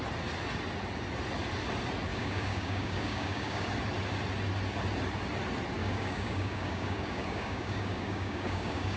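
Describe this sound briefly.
E235-1000 series electric train running along an underground station platform: a steady, loud running noise of the train with a low hum underneath.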